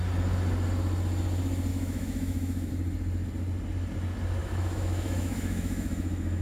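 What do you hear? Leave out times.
Diesel train's engine running with a steady low rumble and a faint high whine that rises slowly.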